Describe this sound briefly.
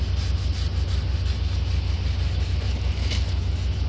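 Cloth wiping the red dye penetrant off a weld.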